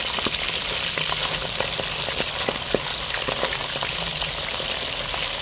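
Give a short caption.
Whole sprat fish frying in hot oil in a pot: a steady sizzle with scattered crackles all through.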